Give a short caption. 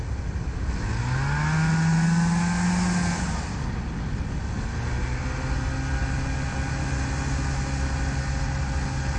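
Ultralight trike's 40-horsepower Japanese engine throttled back for the landing approach, running low under a steady rush of wind.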